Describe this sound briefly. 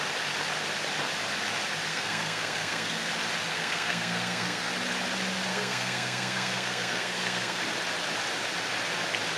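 Fountain jets spraying and splashing steadily into a pond, an even rushing of water.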